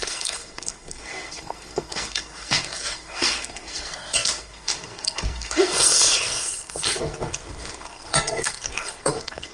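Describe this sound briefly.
Close-up chewing of spicy instant noodles eaten with forks, with scattered sharp clicks of forks against the plates.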